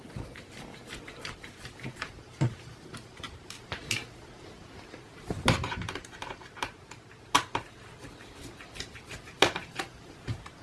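Scattered light clicks and taps of a mini Phillips screwdriver turning out the battery screws on a laptop's underside, with a few sharper knocks as the hand moves across the case.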